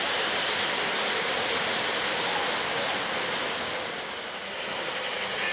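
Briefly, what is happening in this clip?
O-gauge three-rail model trains running on a layout: a steady rolling, rushing noise of wheels on track and motors.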